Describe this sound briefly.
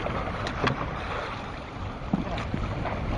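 Wind buffeting the microphone and sea water washing against a wooden outrigger boat, with scattered sharp knocks and clicks.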